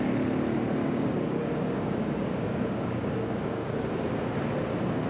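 Steady city traffic noise with wind rushing over the microphone, heard while moving along a busy street; an engine hum stands out briefly near the start.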